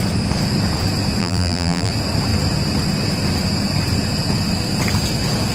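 Steady underground metro platform ambience: a low constant hum with a faint, steady high-pitched whine over it, and no distinct events.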